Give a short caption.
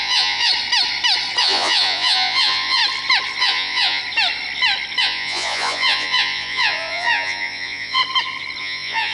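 Field recording of a Florida swamp in the early morning: a steady, high-pitched chorus of frogs and insects.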